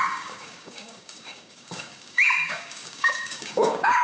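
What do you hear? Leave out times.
Small dogs barking excitedly for a treat.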